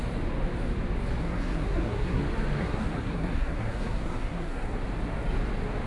行天宮, Taipei City - walking in the temple
Walking through the temple inside, Binaural recordings, Zoom H4n+ Soundman OKM II
Taipei City, Taiwan, 20 January 2014